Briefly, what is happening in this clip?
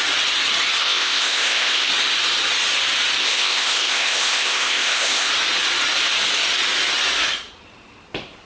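Dyson hair dryer blowing steadily, a loud even rush of air.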